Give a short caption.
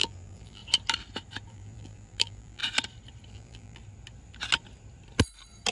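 Steel tool tip clicking and scraping against a centrifugal clutch's snap ring and hub as the ring is pried out of its groove.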